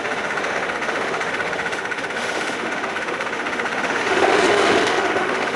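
Canal passenger boat's engine idling at a stop with a rapid, even pulse, swelling louder for about a second near the end.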